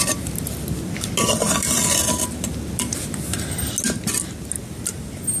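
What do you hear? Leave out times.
A metal spoon stirring a thick aubergine and potato curry in a pressure cooker pot. It scrapes along the pot with sharp clinks now and then.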